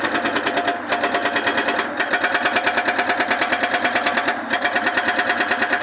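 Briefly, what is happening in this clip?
A hydraulic rock breaker on a Tata Hitachi excavator hammers rock in a rapid, even stream of blows, with the machine's engine running steadily beneath.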